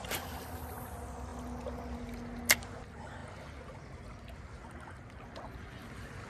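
Shallow river water trickling and lapping, with one sharp click about two and a half seconds in.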